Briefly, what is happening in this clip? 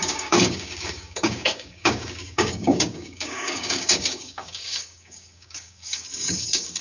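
Outer plastic jacket and paper wrapping of 10/3 Romex cable being peeled and pulled off the wires by hand.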